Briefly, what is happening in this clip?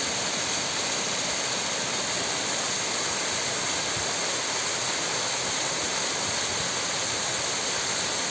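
Small waterfall cascading over rocks: a steady rush of falling, splashing water.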